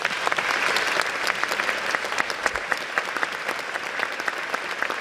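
Concert hall audience applauding, a dense steady patter of many hands clapping that swells just after the start.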